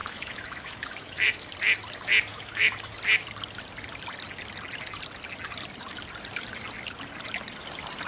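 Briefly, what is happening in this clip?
Mallard quacking in three bouts of evenly spaced quacks. The first is a run of about a dozen that starts loud and fades.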